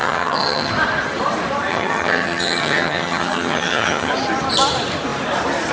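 A basketball bouncing on a hardwood gym floor as a player dribbles at the free-throw line, over steady crowd chatter.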